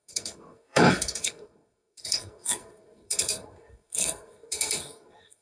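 Ratchet head of a click-type torque wrench on an extension clicking in about eight short strokes as it tightens an alternator mounting bolt toward 40 ft-lb. The loudest stroke comes about a second in.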